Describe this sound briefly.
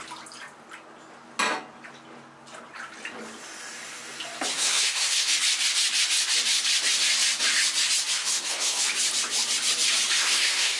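Stiff brush scrubbing a wet plastic cutting board with water running.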